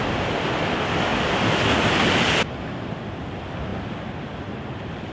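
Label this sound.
ocean waves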